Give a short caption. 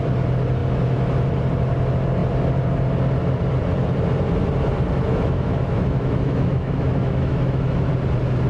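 The 2018 Mitsubishi Space Star 1.2's three-cylinder engine is running under full load at high autobahn speed, heard from inside the cabin over steady tyre and wind noise.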